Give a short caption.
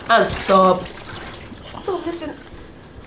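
A woman's voice in two short spoken bursts or exclamations, with a few faint clicks before them.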